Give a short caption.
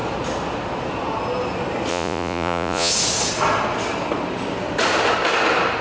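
Steady gym room noise through a heavy 435 lb paused low-bar barbell squat.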